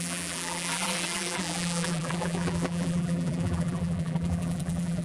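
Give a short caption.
Engine of a 1950 Ford F1 rat rod truck running on the move, heard from inside the cab as a steady low drone.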